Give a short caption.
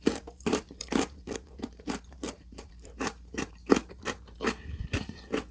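Close-miked mouth sounds of a person eating instant ramen noodles and a side dish.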